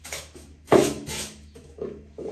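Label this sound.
monkey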